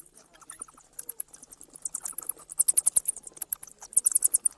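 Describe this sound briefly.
Night insects trilling.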